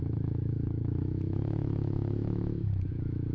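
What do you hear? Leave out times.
Motorcycle engine running steadily while under way.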